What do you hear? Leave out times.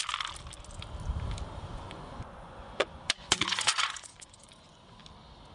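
Hard plastic toy goggles cracking and snapping apart under a car tyre, in several separate bursts of crackling, over the low rumble of the tyre rolling on coarse asphalt.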